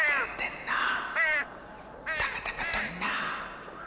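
Several short bird calls in the background, each dropping in pitch, about a second apart.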